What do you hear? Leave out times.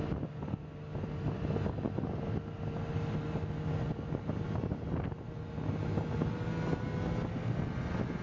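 Snowmobile engine running at trail speed, its pitch dipping and rising a few times with the throttle. Wind buffets the microphone, and the ride over the trail adds jolts.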